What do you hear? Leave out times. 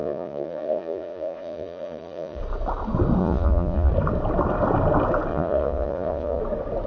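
Underwater ambience: a steady hum with bubbling and gurgling water. It grows louder and rougher.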